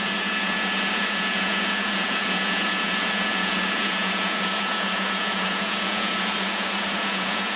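Steady helicopter cabin noise picked up by an open microphone: an even hiss with a low hum and a few faint, steady high tones.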